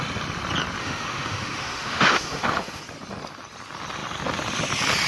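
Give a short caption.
Motorcycle on the move through town traffic: wind and road noise over the engine.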